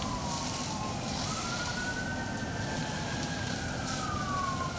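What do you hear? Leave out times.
Emergency vehicle sirens wailing at a distance, two of them overlapping, each pitch sliding slowly up and down, over a steady rushing background noise.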